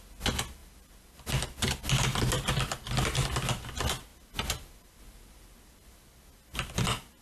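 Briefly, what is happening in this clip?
Typing on a SteelSeries 6Gv2 mechanical keyboard with Cherry MX Black switches: scattered keystrokes.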